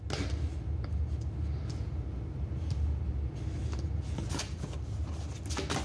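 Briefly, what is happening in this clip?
Tarot cards being shuffled and handled: a steady rustling.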